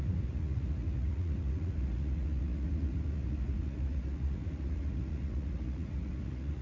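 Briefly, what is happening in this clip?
Boeing 777-300ER taxiing, heard from inside the cabin: a steady low rumble from its GE90-115B turbofans at taxi thrust and the wheels rolling on the taxiway.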